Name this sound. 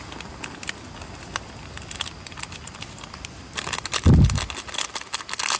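camp stove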